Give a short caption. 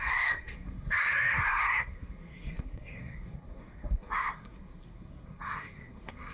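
Crows cawing: short, harsh calls one after another at irregular intervals, a dozen or more in all, with some coming in quick pairs or overlapping.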